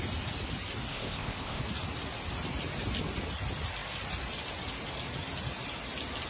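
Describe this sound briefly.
Hail and heavy rain falling steadily in a thunderstorm: a dense, even hiss of hailstones and raindrops pelting down.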